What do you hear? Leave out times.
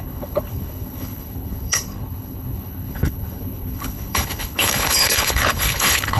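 Hands-on workshop noises.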